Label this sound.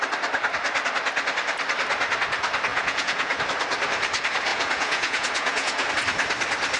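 steam locomotive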